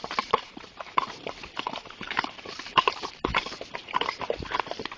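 Hooves walking on a gravel trail: a clip-clop of footfalls, roughly two knocks a second.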